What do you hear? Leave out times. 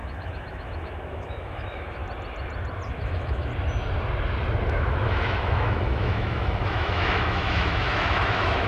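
Boeing 737-400 airliner arriving, its jet engines' noise over a steady low rumble.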